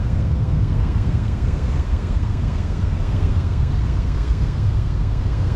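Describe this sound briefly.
Steady, loud roar of the fast-flowing river and the powerful Sumampan waterfall: rushing white water with no breaks.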